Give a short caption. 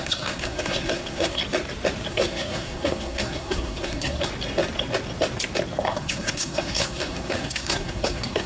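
Close-miked eating sounds: crunchy chewing of peanuts in chili sauce and pickled Laba garlic, with a spoon and spatula clinking and scraping on a ceramic plate. Dense sharp clicks and crackles throughout.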